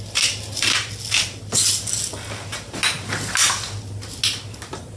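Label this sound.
pepper mill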